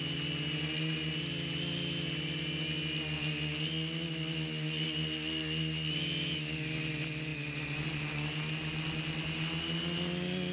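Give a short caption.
Quadcopter's four brushless motors (NTM Prop Drive 900KV) spinning 10-inch props, heard from the camera on board.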